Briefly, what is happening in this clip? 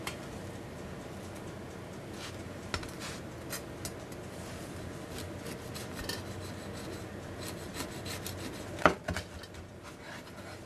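Knife sawing back and forth through the hard crust of a rice-bran country loaf on a wooden board: a steady crunchy rasping, broken by sharp crackles as the crust cracks.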